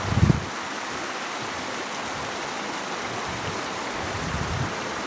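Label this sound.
stream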